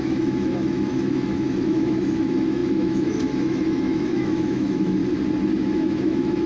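Boeing 787 Dreamliner cabin noise while taxiing, heard from inside the cabin: a steady low rumble from the engines at low power and the rolling airliner, with a thin steady whine held above it.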